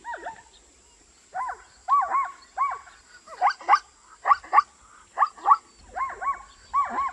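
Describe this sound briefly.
Zebra calling.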